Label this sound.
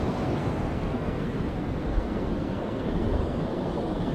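surf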